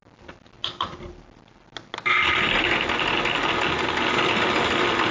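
Electric hand mixer starting up about two seconds in and running steadily, its wire beaters whisking whipping cream in a glass bowl. A few faint clicks come just before it.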